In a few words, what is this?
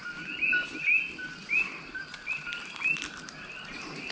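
frog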